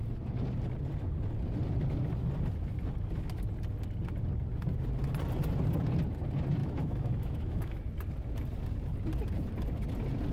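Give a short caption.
A pickup truck driving slowly through tall weeds over rough ground, heard from inside the cab: a steady low rumble of engine and tyres, with irregular rustling and slapping as plants brush against the body and windshield.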